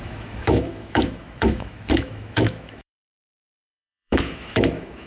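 A soft toy being whacked repeatedly onto a wooden picnic table top, hard knocks on the planks. Five come at about two a second, then a short gap of dead silence, then three more.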